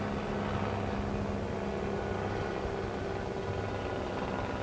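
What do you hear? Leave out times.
Steady engine drone with a low hum.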